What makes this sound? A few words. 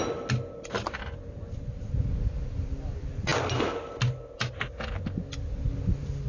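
pistol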